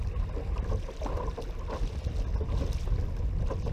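Water splashing and rushing along a kayak moving under trolling-motor power, with wind buffeting the microphone as a steady low rumble underneath.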